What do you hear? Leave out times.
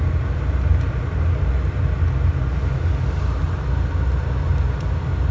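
Steady low rumble of an eco-pea coal retort burner at work in a boiler.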